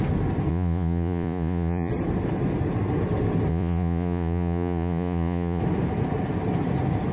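Steady road and engine rumble of a taxi driving along a road, heard from inside the cabin.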